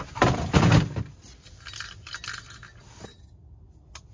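Clatter and clinking as a clear plastic tub and an ice scoop are handled, loudest in the first second, then lighter knocks and clicks that thin out, with one sharp click near the end.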